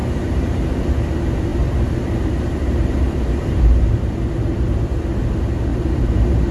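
Steady road and engine noise heard inside the cabin of a moving passenger van, a low rumble with a brief louder swell about three and a half seconds in.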